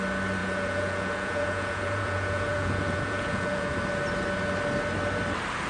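Steady machine hum with several held pitches, the lowest one fading in and out, cutting off about five and a half seconds in, followed by a rushing noise.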